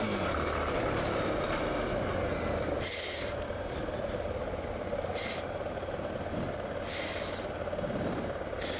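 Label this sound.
motorcycle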